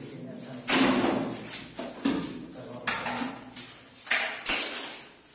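Large PVC panels knocking and clattering as they are handled and set down, about six sharp knocks each ringing out briefly in an echoing room.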